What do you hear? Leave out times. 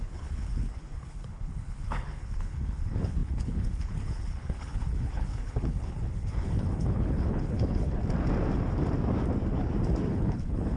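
Wind rushing over the microphone at speed, with a downhill mountain bike (Norco Aurum) knocking and rattling as its tyres run over roots and rocks on the trail.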